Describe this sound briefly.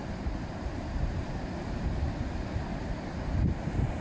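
Wind buffeting the microphone over the steady wash of surf breaking on a beach, a rumbling, gusty noise with no clear pitch.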